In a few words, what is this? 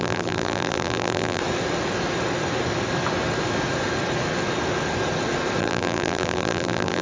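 traffic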